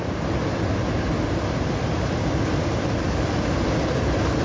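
Hurricane wind and rain, a steady rushing noise that grows slowly louder as a gust builds.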